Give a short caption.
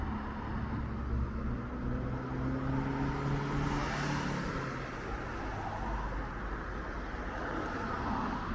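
Street traffic: a car drives past.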